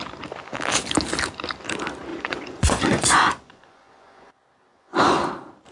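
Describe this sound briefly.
Close-miked chewing of soft chocolate cake and cream, dense irregular small wet clicks and smacks of the mouth.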